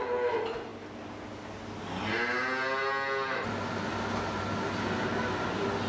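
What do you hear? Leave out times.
Holstein calves mooing.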